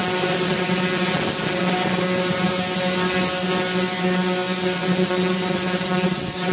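A 300 W pulsed laser rust cleaner (GTHLTS300W) stripping rust from a cast-iron stove, giving a steady buzzing hum with a brief dip near the end.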